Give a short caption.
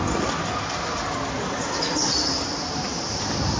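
Electric go-kart at speed: its motor whines, rising and falling with speed, over a steady rumble.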